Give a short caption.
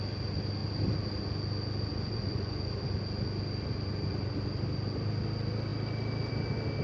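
Steady engine and tyre noise of a vehicle driving along a smooth asphalt road, heard from on board, with a constant faint high whine and a thin high tone that comes and goes.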